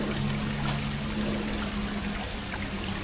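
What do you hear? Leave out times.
A small forest stream trickling steadily, with a low steady hum underneath and a few soft footfalls on the rocky trail.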